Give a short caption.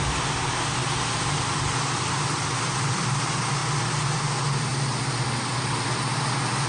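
Single-disc rotary floor machine running steadily as its brush shampoos a wet, foaming rug: a constant motor hum under an even scrubbing hiss.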